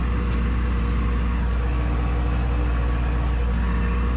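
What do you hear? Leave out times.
Zetor tractor's diesel engine heard from inside the cab, running steadily under load while pulling a reversible plough, with a slight shift in its note now and then.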